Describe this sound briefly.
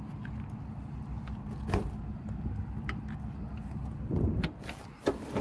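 Rear-door locking latch of a Kögel semi-trailer being handled: a few separate metallic clicks and clanks.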